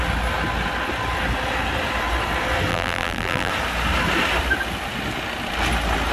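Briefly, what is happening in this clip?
Heavy diesel machinery working: dump truck and bulldozer engines running, with thin steady whines over the low engine noise.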